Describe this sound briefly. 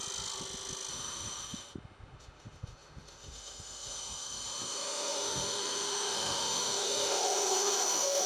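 Narrow parting tool cutting into the face of a spinning wooden box blank on a wood lathe: a scraping hiss in three stretches.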